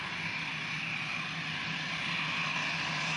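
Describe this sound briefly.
An Airbus A319-111's CFM56 turbofan engines at taxi power: a steady jet whine over a low hum, growing louder as the airliner taxis up close.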